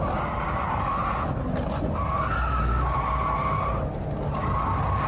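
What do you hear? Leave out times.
Mitsubishi Lancer Evo IX's turbocharged four-cylinder engine running hard on and off the throttle, with tyres squealing again and again as the car slides around slalom cones on worn winter tyres.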